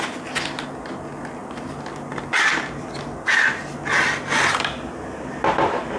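A 30 cm T5 LED light fixture sliding out of its cardboard box: a few short scraping rasps of the fitting against the cardboard, then a sharp knock as it is set down on the table about five and a half seconds in.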